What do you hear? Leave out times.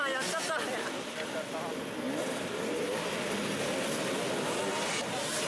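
A pack of enduro dirt bike engines revving hard and unevenly, several at once, as the bikes are ridden up a steep dirt climb; the pitches keep rising and falling as the riders work the throttle.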